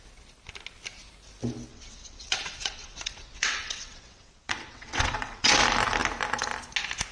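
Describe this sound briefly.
Large plastic building blocks handled and pressed together: irregular clicks and clacks of hard plastic pieces fitting onto studs.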